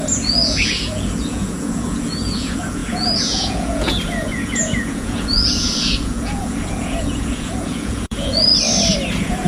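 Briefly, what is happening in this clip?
Several wild birds calling and chirping over one another: quick high chirps and whistles, with strings of short lower notes, over a steady low background rumble.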